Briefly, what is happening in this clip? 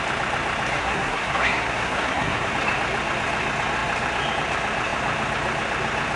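Diesel engine of a truck-mounted mobile crane idling steadily.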